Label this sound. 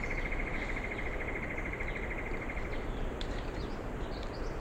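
animal trill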